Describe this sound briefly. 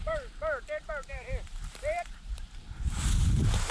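Footsteps brushing through tall dry grass.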